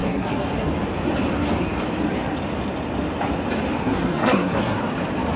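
Container freight wagons rolling past, their wheels clacking over the rail joints, with one louder clack about four and a half seconds in.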